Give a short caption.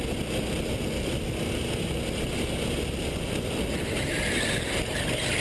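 Racing go-kart engine heard onboard, running hard the whole time. Its pitch rises as the kart speeds up on the straights and drops as it slows for the corners.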